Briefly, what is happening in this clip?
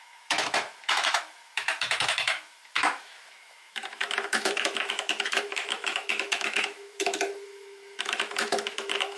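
Typing in bursts on a Logitech G213 Prodigy membrane gaming keyboard, a fast patter of soft key presses with short pauses between runs.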